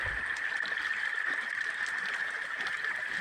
hydrophones drowned in windy sea